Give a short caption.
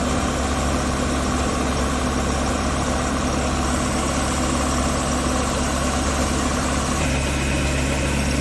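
Kartar combine harvester's diesel engine and threshing machinery running steadily while the unloading auger discharges rice grain.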